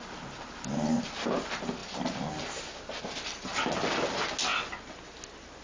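Dogs at play making short growls and yips, in two bouts: one about a second in, a louder one around four seconds in.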